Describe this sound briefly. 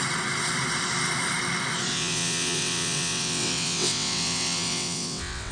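Propane hand torch burning with a steady hiss as its flame heats the solder joint on a starter's field-coil terminal stud to melt the solder.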